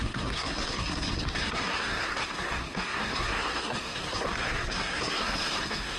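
Mountain bike rattling over a rough dirt trail: tyres rolling over dry leaves and packed earth, with many sharp knocks and clatters from the bike as it hits bumps.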